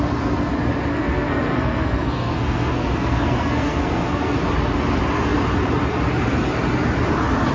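Steady city street noise: a constant low rumble of traffic with a faint steady hum.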